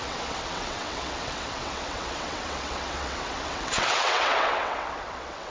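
Over a steady rushing hiss, a Black Cat M-60 firecracker goes off with one sharp bang about three and a half seconds in, its noise fading away over a second and a half.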